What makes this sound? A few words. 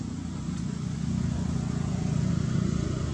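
vehicle engine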